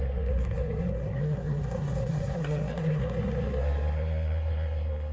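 UTV engine and drivetrain running at a steady speed under way, a deep rumble with a steady whine over it; the sound fades out near the end.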